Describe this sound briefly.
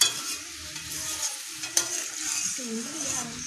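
Metal spatula stirring hog plums in a steel kadai of sizzling oil and sugared spice paste, with scrapes and clicks against the pan.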